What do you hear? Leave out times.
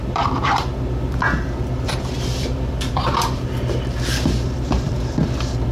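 Scattered clinks and knocks of a serving spoon and a container against a stainless steel mixing bowl as diced bell peppers are added to cooked ground beef and mixed in by hand. A steady low hum runs underneath.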